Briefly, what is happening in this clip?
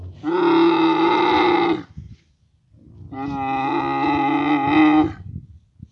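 Dromedary camel calling repeatedly during mating.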